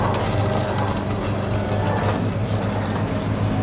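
Electric cracker-slicing machine running fast, its blade chopping a log of raw cracker dough into slices: a rapid mechanical clatter over a steady motor hum.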